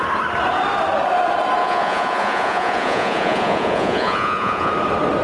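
Drawn-out, high-pitched shouting from people in the hall. One long yell rises and holds, and another starts about four seconds in.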